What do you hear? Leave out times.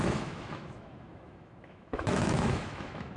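Aerial firework shells bursting in a pyrotechnic display.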